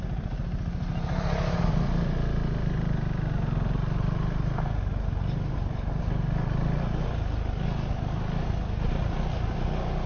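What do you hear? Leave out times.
Motorcycle engine running steadily while riding.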